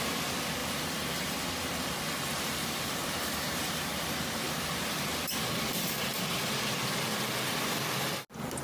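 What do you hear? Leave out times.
Steady rushing hiss of a running oven.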